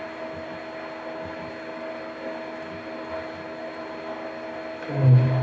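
Steady electrical mains hum, several fixed tones held under a faint hiss, with a short low vocal murmur near the end.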